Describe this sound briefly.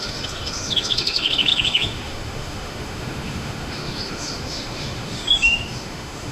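Small cage birds chirping in quick trills of rapid high notes.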